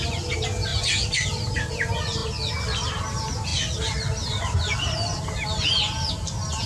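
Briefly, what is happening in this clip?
A flock of young chickens foraging, with a steady stream of short, high, falling peeps and some clucking.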